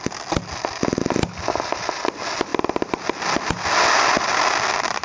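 Fireworks cake firing: a rapid string of sharp shots, several a second, as its tubes launch, with bursts of fast crackling and a louder rushing crackle about four seconds in.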